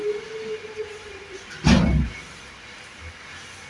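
A faint steady tone for the first second and a half, then a single short low thump about two seconds in, over quiet room tone.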